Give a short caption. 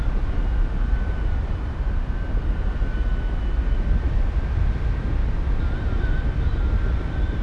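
Wind rushing over the camera's microphone in paraglider flight: a steady low rumble, with a faint thin high tone running underneath.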